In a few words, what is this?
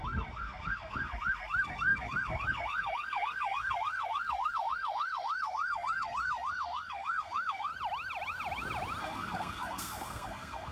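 fire truck siren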